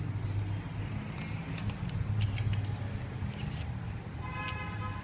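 Folded craft paper rustling as it is handled, with a few light clicks through the middle, over a steady low hum. A brief, faint pitched sound comes near the end.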